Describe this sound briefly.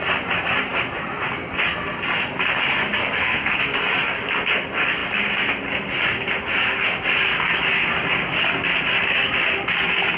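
Scissors cutting through a strip of folded newspaper, the paper crackling and rustling with many small snips.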